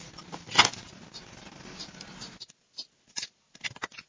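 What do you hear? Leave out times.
Wooden popsicle sticks being handled and set down on a wooden board: scattered light clicks and taps.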